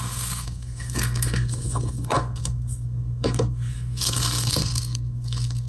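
Jewelry being handled: a bag rustling and crinkling in patches, with scattered sharp clicks and clinks of metal pieces, the loudest about two seconds in.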